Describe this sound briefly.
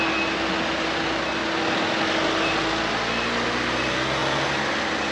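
Road traffic on a busy street: a steady rush of passing vehicles.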